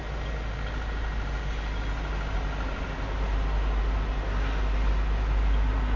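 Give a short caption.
A vehicle passing on the road below.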